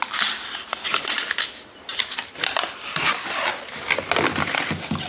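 Backing liner being peeled and handled off a sheet of double-sided tape, the thin film crackling and crinkling in a run of short, irregular clicks.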